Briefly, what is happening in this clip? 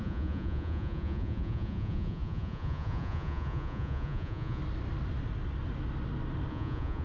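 Motorcycle running steadily while being ridden along a city road, with road and traffic noise around it.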